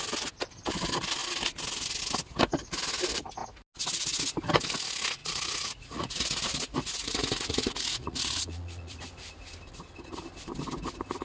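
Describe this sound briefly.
Sandpaper rubbed by hand over a wooden clock dial, a scratchy rasp in repeated strokes with brief pauses.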